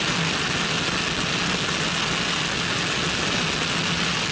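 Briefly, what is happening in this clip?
Cessna 172N's four-cylinder Lycoming engine and propeller droning steadily in flight, heard from outside the fuselage with a strong, even rush of airflow over the microphone.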